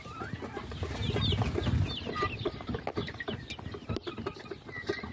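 A flock of young pullets clucking and peeping in short, overlapping calls, with a sharp knock about four seconds in.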